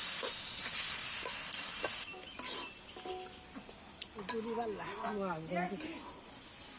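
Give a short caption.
A steel spatula stirring and scraping thick mango pickle around a steel karahi, in irregular strokes, over a steady sizzle of hot oil.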